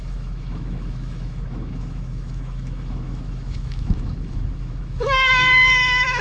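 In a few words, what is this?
cat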